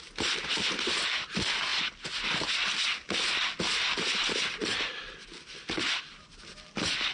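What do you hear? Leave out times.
Hands mixing and rubbing damp breadcrumb-based groundbait in a bowl.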